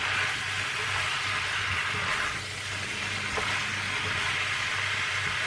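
Duck feet and lotus root sizzling in a stainless steel wok while a spatula stirs them, the hiss swelling with each stroke of the spatula, over a steady low hum.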